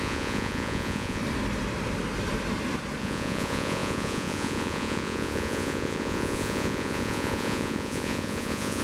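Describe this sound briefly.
Union Pacific double-stack container train's well cars rolling past: a steady noise of steel wheels on the rails.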